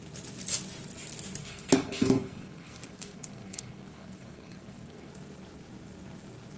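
Vegetable Maggi noodles simmering in a kadai on an induction cooktop: faint crackling and bubbling, with two sharp knocks about two seconds in. After that, a steady low hum and light sizzle.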